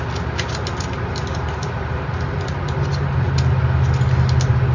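Quick, irregular light clicks and taps, like typing or tapping, over a low steady hum that gets louder a little past the middle.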